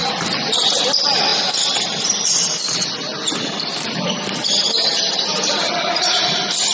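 Basketball game sounds: sneakers squeaking on the court in many short, high squeaks, the ball bouncing in sharp thumps, and scattered players' voices.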